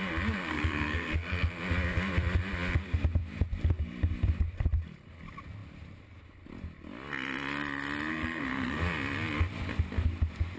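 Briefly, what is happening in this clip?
Off-road racing dirt bike's engine heard close up, revving hard and falling back again and again as the throttle opens and closes along the trail, with low buffeting and clattering knocks from the rough ground.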